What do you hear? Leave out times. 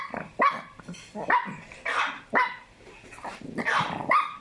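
Small dogs barking and yapping in play.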